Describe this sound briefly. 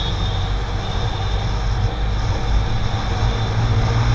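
Sport motorcycle riding on the road, heard through a bike-mounted action camera: a heavy wind and road rumble on the microphone with the engine note wavering up and down as the throttle changes.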